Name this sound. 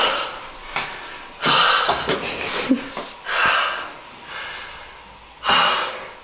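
breathing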